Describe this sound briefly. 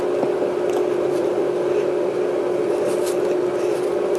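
Allen wrench turning out the small screws of an RC crawler's portal housing: a few faint, sharp metal clicks.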